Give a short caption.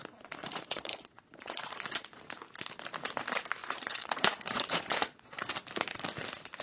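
Plastic packaging crinkling and rustling as a courier mailer bag and a thin inner poly bag are handled and torn open.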